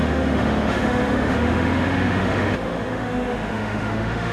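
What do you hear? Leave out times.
Diesel engines of a mini excavator and a Cat wheeled excavator running as they dig, the engine note shifting up and down with the hydraulic load.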